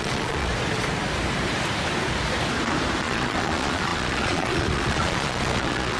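Coconut water poured from a steel ladle into plastic ice-lolly molds packed with cut fruit: a steady soft trickle, with a few faint clicks partway through.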